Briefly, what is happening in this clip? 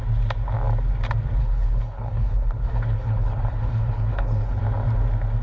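Steady low rumble of a Porsche 997 on the move, heard from inside the cabin: its flat-six engine and the tyres on a wet road.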